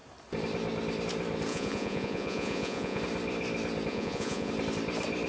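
Small two-stroke chainsaw engine idling steadily, cutting in abruptly about half a second in.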